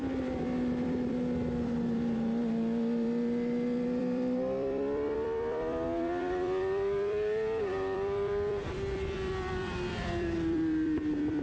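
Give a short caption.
Suzuki GSX-R600 inline-four racing engine at high revs, with wind rush over the fairing.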